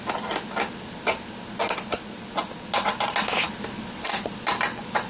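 Small clicks and clinks of hold-down clamp hardware being handled: a step block, clamp and bolt fitted by hand on a CNC router's T-slot table, in about fifteen irregular knocks, some in quick runs.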